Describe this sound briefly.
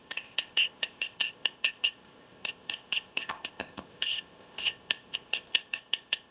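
A metal spoon stirring a white liquid slime mixture in a bowl, clinking against the bowl's sides.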